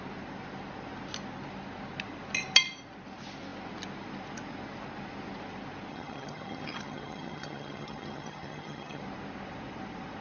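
A metal fork clinks once against a ceramic plate about three seconds in, with a brief ring. A few lighter taps of tableware come before and after it, over a steady background hum.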